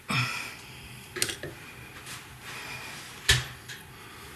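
A few short knocks and clatters of dishes being handled: a clatter about a third of a second in, a light click near the middle, and a sharper knock about three and a half seconds in.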